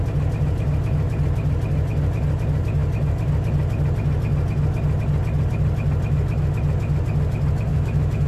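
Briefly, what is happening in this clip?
Heavy diesel truck engine idling steadily, its exhaust pulsing evenly with no revving.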